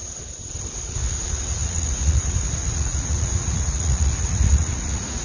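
Insects trilling steadily and high in the background, with a low rumble setting in about a second in.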